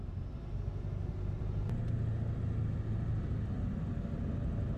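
Pickup truck driving at highway speed, heard from inside the cab: a steady low engine drone with road and tyre noise, a little louder from about two seconds in.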